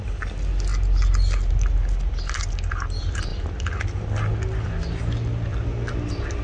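F1 Savannah cat chewing and biting into a raw chicken leg, with irregular crunching clicks, the loudest near the start and about two seconds in.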